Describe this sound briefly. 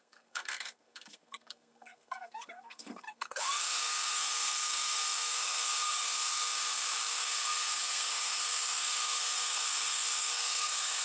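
Scattered clicks and knocks of handling.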